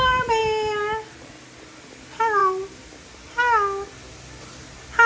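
French bulldog puppy whining: five high, falling whines, the first two long and run together, then three short ones about a second apart, with some low bumps under the first.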